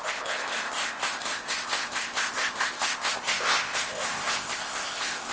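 Hand trigger spray bottle pumped rapidly, about four sprays a second, misting emulsion remover onto the mesh of a screen-printing frame.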